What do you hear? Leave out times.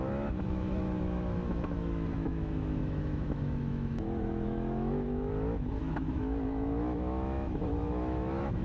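2018 Yamaha R1 sportbike's 998 cc crossplane inline-four engine under way, heard from the rider's seat. Its pitch climbs and falls again and again as the rider opens the throttle, shifts up and rolls off.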